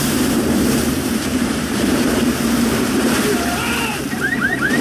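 Seawater rushing and surging through a flooding ferry car deck, a dense continuous rush of water. Near the end a quick run of short high notes cuts in over it.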